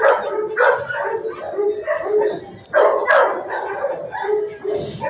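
Shelter dogs barking in the kennels, short barks one after another with hardly a break.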